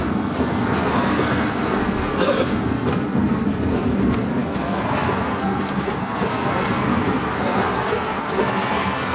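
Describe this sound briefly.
Horse tram running along its street rails, a steady rumble of wheels on track.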